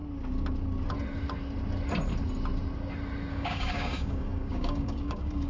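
Cat 305.5E2 CR mini excavator's diesel engine running with a steady hum while the hydraulics move the stick and curl the bucket, which is locked on its quick coupler. Light clicks and knocks run through it, with a short hiss about four seconds in.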